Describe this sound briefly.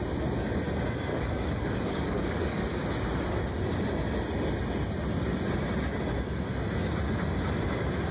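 Covered hopper cars of a freight grain train rolling past: a steady rumble of steel wheels on rail, with clickety-clack as the wheels pass over rail joints.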